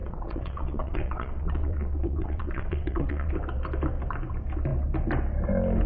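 Cocktail being poured from a glass shaker into a martini glass: irregular small drips and clicks over a steady low hum. Near the end a louder, low pitched, wavering sound comes in.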